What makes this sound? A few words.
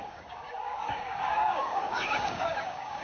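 wave pool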